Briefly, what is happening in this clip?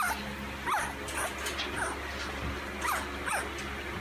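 Week-old chocolate Labrador puppy whimpering.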